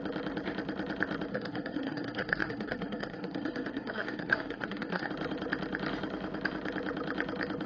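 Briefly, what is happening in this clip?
Small model oscillating-cylinder engine running fast with an even mechanical clatter.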